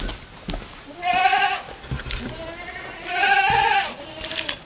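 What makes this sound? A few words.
goat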